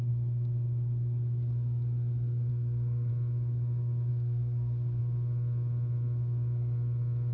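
ATR 72-600 turboprop in climb power, heard from inside the cabin beside the engine. Its Pratt & Whitney PW127 engine and six-bladed propeller make a loud, steady, deep drone with fainter higher tones above it.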